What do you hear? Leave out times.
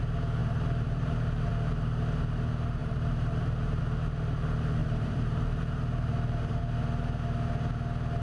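Small aircraft's engine running steadily in flight: an unbroken drone with a stack of low, even tones and a higher steady tone, over a rush of air.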